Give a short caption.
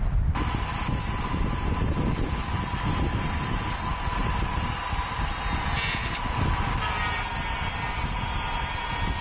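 A handheld power tool cutting notches into steel unistrut channel.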